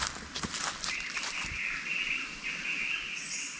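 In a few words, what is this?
birds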